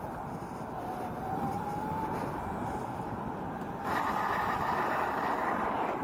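Prototype electric go-kart under way: a thin electric-motor whine rising in pitch as it accelerates, over tyre and road noise. About four seconds in, a louder, rougher noise sets in as the kart swings through a turn.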